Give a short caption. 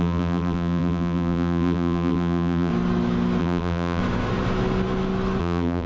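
Nissan 350Z's 3.5-litre VQ35HR V6 heard from inside the cabin, pulling hard at high revs, its pitch climbing in long rises through the gears.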